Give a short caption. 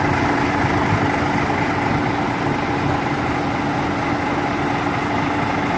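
Scania G500's 13-litre straight-six diesel idling steadily, slowly growing fainter.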